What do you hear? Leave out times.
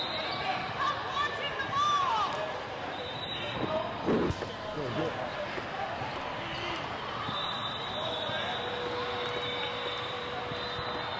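Basketballs bouncing on a hardwood court among a crowd's chatter and shouts, with a few sharper knocks of the ball. The sound is from a large hall holding several games at once.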